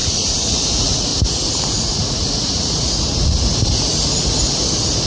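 Tropical insects, likely cicadas, keep up a steady high-pitched shrill drone with a faintly pulsing upper edge. A single low thump comes about one and a half seconds in, and the sound breaks off for an instant near the end.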